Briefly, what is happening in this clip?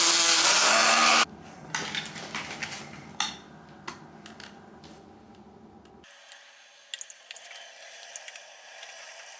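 Cordless rotary tool with a cutoff disc cutting a thin metal strip.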